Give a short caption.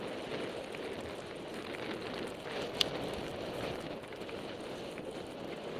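185 cm Vector Glide Butterknife skis running through fresh powder snow, a steady rushing hiss mixed with wind noise on the microphone.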